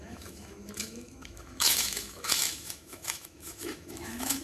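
Paper-and-banana-leaf food wrapping crinkling and rustling as chicken satay is picked up from it by hand, with a brief louder rustle about two seconds in.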